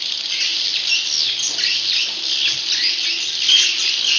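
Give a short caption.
Many swiftlets twittering together.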